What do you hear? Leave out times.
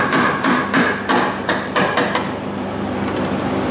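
Metal lathe running with a CD4E torque converter spinning in its chuck while the tool cuts through the converter's welded seam to open it; the machine hum is steady.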